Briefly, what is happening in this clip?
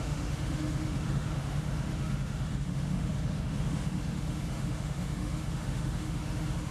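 A 350 GM crate V8 in a pro street pickup idling steadily.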